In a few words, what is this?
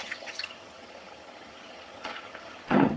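pouring water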